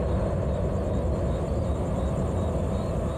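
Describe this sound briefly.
Delta Airbus A321-200's jet engines running at low power on the runway as the airliner turns, a steady rumble with a steady whine that slowly fades. Insects chirp faintly and evenly in the background.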